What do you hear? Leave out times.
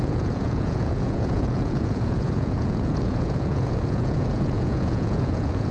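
Light aircraft's propeller engine droning steadily in flight, mixed with rushing airflow, during a gentle descent toward landing.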